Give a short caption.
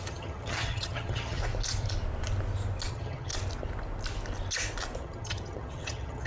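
Close-up chewing and biting sounds of someone eating a rice meal, with irregular wet clicks and smacks.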